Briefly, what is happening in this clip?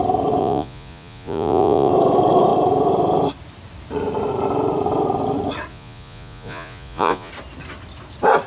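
Dog growling in three long, steady growls.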